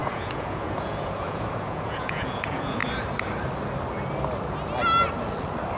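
Open-air background noise, with four sharp clicks in quick succession a little past two seconds in, then a short, high honking bird call about five seconds in.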